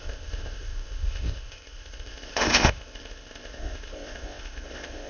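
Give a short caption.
Two-stroke dirt bike engine revving up and down over and over as it rides a rough trail, over a steady low rumble.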